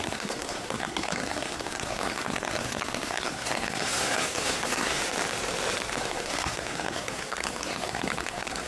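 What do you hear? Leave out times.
Steady rain falling, with many sharp individual drop hits close by.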